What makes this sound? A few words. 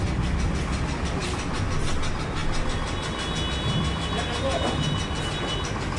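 background noise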